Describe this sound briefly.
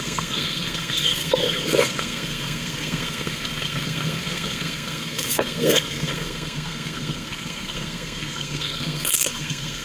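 Chef's knife cutting potatoes and ginger on a wooden cutting board, in scattered sharp knocks, over the steady trickle of a small forest stream.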